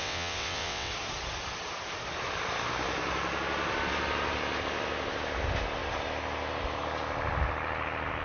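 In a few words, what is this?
railbus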